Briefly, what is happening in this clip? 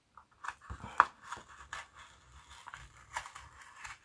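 Craft knife scraping and slicing along the spine of a thin children's picture book, cutting its pages apart, with paper rustling and crackling in short irregular spells and a few sharp clicks.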